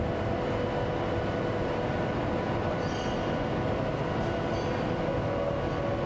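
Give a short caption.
Sugar beet processing machinery running steadily, with belt conveyors carrying sliced beet.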